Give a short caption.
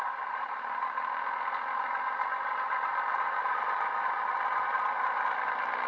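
Recorded diesel multiple unit engine sound played through the tiny speaker of a Bachmann Class 105 DMU model's Loksound sound decoder.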